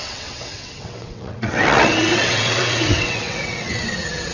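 A loud rushing, motor-like noise starts suddenly about one and a half seconds in, with a whine that rises and then slowly falls. Near the end a hiss of water from the sink's push-button faucet joins it.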